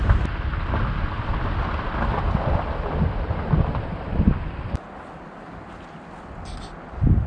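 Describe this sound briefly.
Wind buffeting the microphone outdoors.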